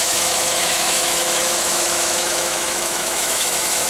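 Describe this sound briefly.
Conveyor-floor dump trailer unloading: the conveyor drive running steadily with a continuous mechanical clatter, soil pouring off the rear end, and the truck's engine running under it.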